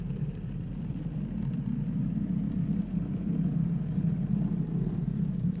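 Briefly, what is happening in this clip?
N-scale model freight train running on the layout.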